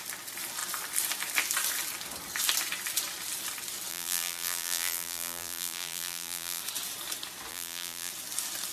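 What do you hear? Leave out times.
An egg frying in a ceramic non-stick frying pan: a steady high sizzle with fine crackling.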